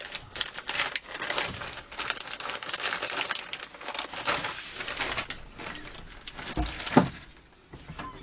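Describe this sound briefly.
A new tractor throttle cable being unpacked by hand: plastic and paper packaging rustling, with scattered sharp clicks and knocks from the cable and its metal ends.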